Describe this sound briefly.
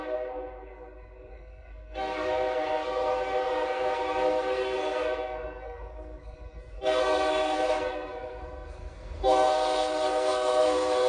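EMD SD40 diesel locomotive's air horn blowing the grade-crossing signal.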